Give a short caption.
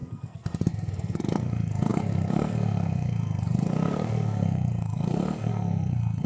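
Honda H'ness CB350's air-cooled single-cylinder engine running, heard at its single chrome silencer.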